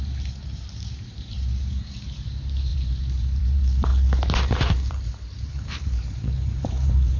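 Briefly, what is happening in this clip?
Masses of emerging periodical cicada nymphs crawling over dry leaf litter, a soft crackling patter that sounds like rain, over a low steady rumble.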